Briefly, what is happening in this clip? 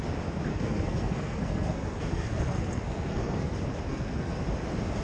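Steady wind rush on a helmet-mounted camera's microphone while riding, mixed with the rumble of a subway train running alongside on the bridge tracks.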